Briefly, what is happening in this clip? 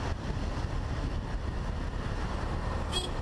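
Steady wind rumble and road noise from riding a Honda Navi through city traffic.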